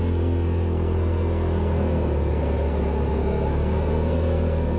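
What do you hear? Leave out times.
Polaris RZR Pro XP side-by-side's engine running while driving.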